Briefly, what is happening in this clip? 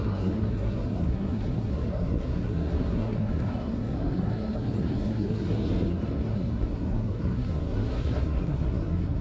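Motorcycle riding at highway cruising speed: a steady engine drone buried under heavy wind rush on the microphone, with no break or change in pace.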